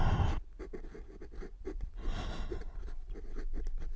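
A breathy exhale right at the start and another about halfway through, with soft scattered clicks and light rustling between them.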